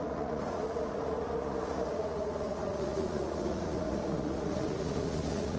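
A ferry's engines running, a steady drone with a low rumble and several hum tones that slowly fall in pitch, over wind and water noise.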